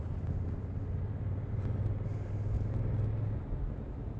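Triumph inline three-cylinder motorcycle engine running as the bike rides at low town speed, a steady low hum that swells slightly from about one and a half to three and a half seconds in.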